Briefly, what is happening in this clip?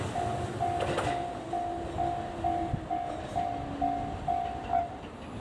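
Japanese level-crossing warning bell dinging in a steady rhythm.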